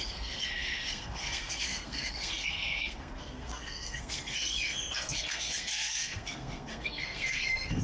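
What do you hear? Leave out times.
Gulls calling.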